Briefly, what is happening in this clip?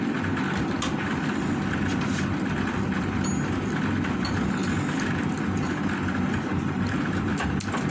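A steady mechanical hum in the background.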